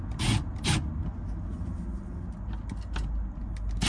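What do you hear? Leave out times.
A series of short, sharp knocks and clatters from fixing a fitting to the van's wall, about ten in all, the last five coming in quick succession.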